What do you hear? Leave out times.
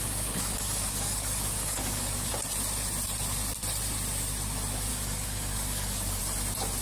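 Water rushing and splashing through the breach in a beaver dam, with the diesel engine of a New Holland Kobelco E50.2C mini excavator running steadily underneath as a low hum.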